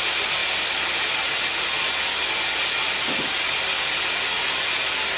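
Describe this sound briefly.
Horizontal band sawmill running steadily: an even mechanical drone with thin, steady high tones over it.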